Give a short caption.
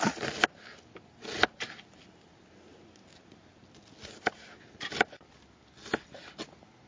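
Irregular scraping and clicking of things being handled, in clusters of sharp sounds with quiet pauses between.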